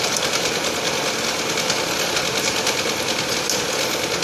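A steady machine hum with a fast, even flutter, with two sharp clicks near the end as a bare laptop motherboard is picked up and handled on the workbench.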